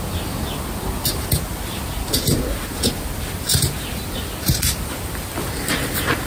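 Scissors snipping through thick cotton mop-head yarn: about ten faint, sharp cuts, several in quick pairs, starting a little over half a second in.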